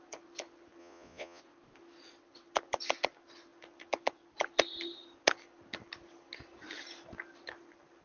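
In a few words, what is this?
stylus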